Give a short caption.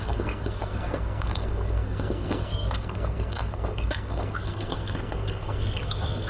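Close-miked chewing and mouth sounds of two people eating rice and curry by hand.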